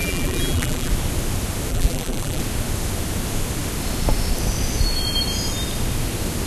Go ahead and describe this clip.
Recording on a trail at Mont-Belair , Quebec, Canada. Slight wind in the leaves, a thrush and other small birds can be heard, as well as a curious mosquito who got near the mics at the end of the recording. // recorded with zoom H4N
field-recording, mosquitos, nature, woods